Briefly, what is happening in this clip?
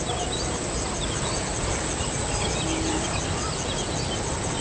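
Steady high-pitched insect trill in a rice paddy, with faint scattered bird chirps.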